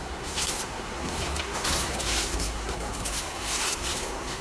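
2013 Topps Heritage baseball cards being handled and slid against one another, with soft, scattered card-stock rustles and swishes.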